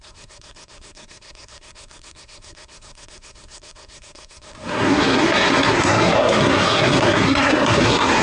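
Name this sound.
basketball bounce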